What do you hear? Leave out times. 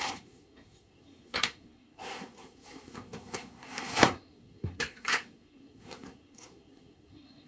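Grey plastic model-kit parts being handled and laid down on a cutting mat.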